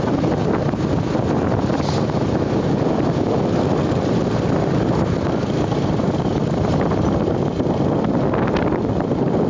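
Wind rumbling on the microphone of a moving motorcycle, with the bike's engine and road noise underneath, steady and loud.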